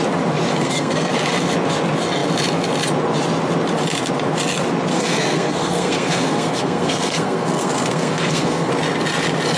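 Old cloth speaker grille being peeled and picked off a wooden speaker board, scratching and tearing as it comes away from the wood, with many small scratchy ticks over a steady hiss.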